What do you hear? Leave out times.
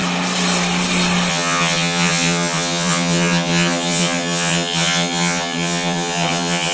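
A competition pulling tractor's engine at full throttle, dragging the weight sled down the track.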